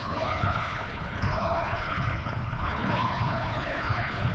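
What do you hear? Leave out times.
Basketballs bouncing on a hardwood gym floor amid the chatter and calls of players and spectators, echoing in a large hall.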